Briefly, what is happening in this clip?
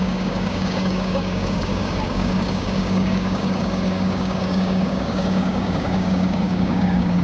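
Komatsu D68ESS crawler bulldozer's diesel engine running steadily as the dozer pushes earth with its blade, a constant low drone.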